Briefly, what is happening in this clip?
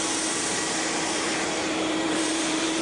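Ruwac WS2220 Quiet Red industrial vacuum running steadily, with a constant motor hum and the hiss of air through its 2-inch metal wand and hose. Cast iron chips are drawn up the wand, so the high hiss and rattle rise and fall as the wand moves over the pile.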